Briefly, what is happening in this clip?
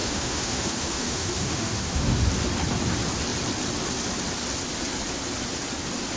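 Heavy rain pouring steadily.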